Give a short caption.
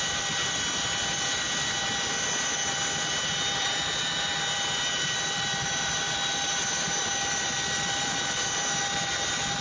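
CH-47 Chinook tandem-rotor helicopter, its twin T55 turboshaft engines and rotors running, heard from inside the cabin with the rear ramp open.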